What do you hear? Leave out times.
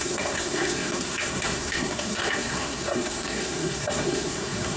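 Minced garlic sizzling in hot cooking oil in a nonstick frying pan, with repeated sharp clinks and taps as it is scraped in from a metal bowl and stirred with a spatula.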